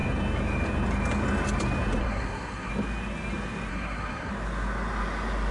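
Car engine idling at a railway level crossing while the crossing gates swing shut. There is a sharp clack about one and a half seconds in and a lighter knock about a second later, and the engine hum fades after that.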